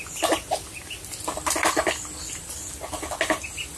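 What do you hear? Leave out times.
Small scattered clicks from a baby monkey eating food out of a hand.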